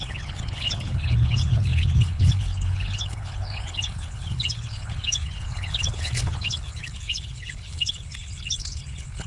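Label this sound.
bird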